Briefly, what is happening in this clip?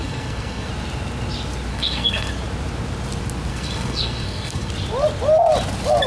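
House sparrows chirping and fluttering as they feed.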